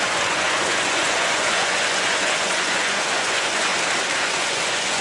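Electric model trains running on metal track: a steady rolling hiss and rumble of wheels on rails.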